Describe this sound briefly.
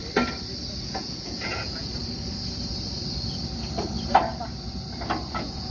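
Steady high insect chirring over the low hum of a borewell drilling rig's engine running. A handful of sharp metallic knocks rise above it.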